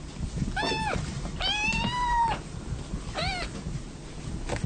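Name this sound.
kitten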